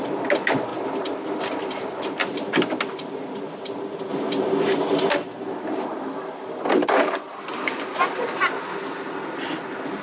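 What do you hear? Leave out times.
Car cabin sound as the car pulls up and stops at the kerb.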